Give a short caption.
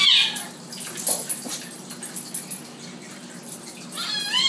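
Kitten meowing.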